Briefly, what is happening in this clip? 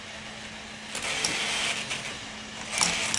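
K'nex ball machine running: a steady motor whir, broken again and again by loud clattering as balls roll and drop through the plastic pieces.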